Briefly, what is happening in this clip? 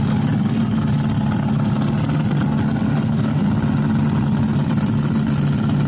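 Top alcohol dragster engines idling, a loud, steady low rumble with no revving.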